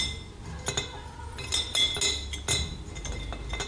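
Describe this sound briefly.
Metal parts of an antique Peugeot Frères G1 coffee grinder, hung on wire, clinking, knocking and scraping against each other and against metal as they are handled, in repeated clusters of sharp clinks.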